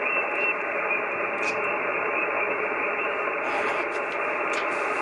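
Amateur radio transceiver's speaker giving a steady hiss of 40-metre band noise, its top cut off sharply by the single-sideband receive filter, as the receiver sits open for replies after a call.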